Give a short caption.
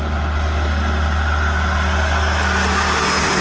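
Diesel cattle truck, a prime mover hauling a livestock crate trailer, approaching and passing at road speed.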